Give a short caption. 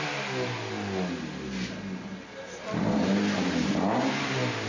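Honda Civic four-cylinder engine revved in place through a freshly fitted straight-through exhaust with the rear silencer (backbox) deleted.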